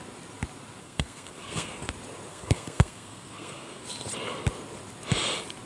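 Scattered light taps on a tablet's touchscreen while drawing, about seven sharp clicks at uneven intervals with two close together around the middle, and a few short soft hissing noises in between.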